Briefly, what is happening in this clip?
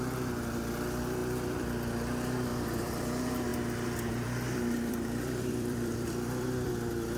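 8.5 hp Briggs & Stratton pressure-washer engine running steadily at working speed on a 20-inch side-discharge push mower deck while mowing grass. Its pitch wavers slightly up and down as the blade takes the grass.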